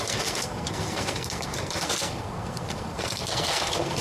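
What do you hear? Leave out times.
Aluminium foil crinkling and crackling as it is peeled back from a foil roasting pan.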